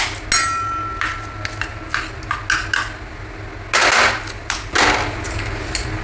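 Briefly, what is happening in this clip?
Metal spoon scraping and knocking against a stainless-steel mixer-grinder jar and mixing bowl as thick paste is scraped out: long runs of rapid scraping clicks with a few sharper single knocks.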